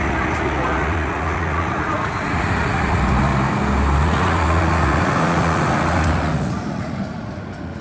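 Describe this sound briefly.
Fire engine pulling away with a broad engine and road noise that fades.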